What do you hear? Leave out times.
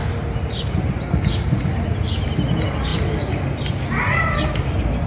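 Small birds chirping over a steady low background rumble.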